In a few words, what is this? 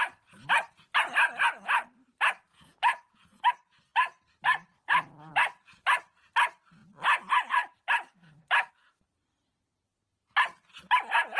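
dog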